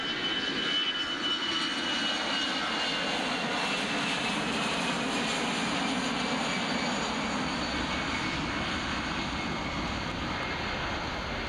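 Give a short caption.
Airbus A320 jet engines at takeoff thrust during the takeoff roll and rotation.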